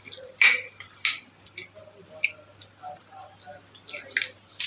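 Small clicks and scrapes of a screwdriver and wire ends at the screw terminals of a two-way light switch as the wires are fastened. Two sharp clicks come in the first second and a half, followed by scattered lighter ticks.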